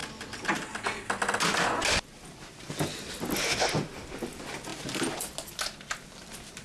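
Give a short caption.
A run of small clicks and knocks, like things being handled.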